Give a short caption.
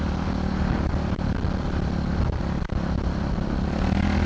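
Off-road motorcycle engine running under changing throttle as the bike is ridden, its note rising and falling.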